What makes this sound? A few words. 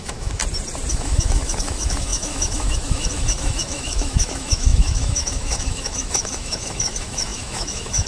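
animal chirp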